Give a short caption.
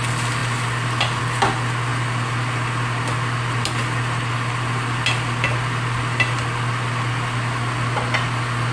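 Chicken livers, carrots and onions sizzling in a stainless steel pan while a spatula stirs them, with scattered clinks and scrapes of the spatula on the pan.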